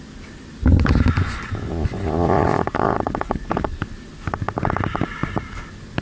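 Handling noise from a hand-held zoom eyepiece moved about close to the microphone. A heavy bump comes about a second in, followed by rubbing with a quick run of small clicks, and more clicks near the end.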